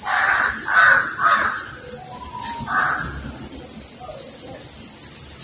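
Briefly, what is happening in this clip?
Crows cawing.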